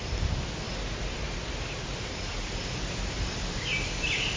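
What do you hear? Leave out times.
Outdoor yard ambience: small birds chattering in quick runs of short chirps that come and go in several bouts, over a faint steady high insect drone.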